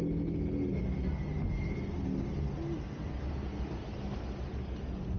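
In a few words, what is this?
car engine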